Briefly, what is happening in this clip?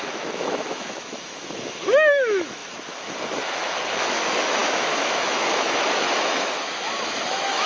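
Small waves breaking and surf washing in, a steady rushing of water.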